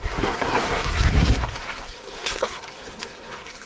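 Handling and movement noise as a frying pan is picked up off the rocks, with a few light knocks and a low rumble about half a second in, over water washing on the shore.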